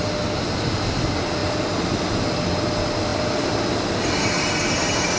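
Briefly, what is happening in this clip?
Freight train hauled by a JR EF66 DC electric locomotive moving slowly, with steady running noise and a hum.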